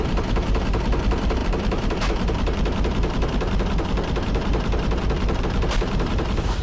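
Case steam traction engine running, its exhaust beating out of the smokestack in a fast, even train of sharp chuffs over a low rumble. Two sharper clicks stand out, about two and six seconds in.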